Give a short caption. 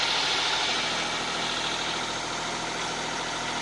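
Diesel engine of a Toro Dingo TX 525 compact tracked utility loader running steadily as it lifts a load with its arms.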